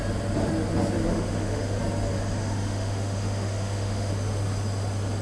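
Steady low machine hum with a constant rushing noise over it.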